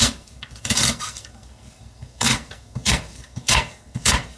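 Kitchen knife chopping an onion on a wooden cutting board: about six sharp knocks of the blade on the board, unevenly spaced.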